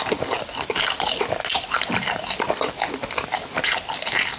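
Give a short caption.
Close-miked eating: a person biting and chewing crunchy food, a dense, irregular run of sharp crunches.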